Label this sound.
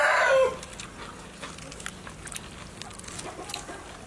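rooster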